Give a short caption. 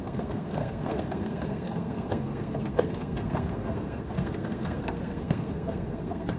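7mm-scale model trains running on the layout, a locomotive and a rake of freight wagons: a faint, steady rumble of wheels on track with scattered light clicks.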